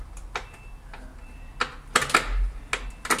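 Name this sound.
handling noise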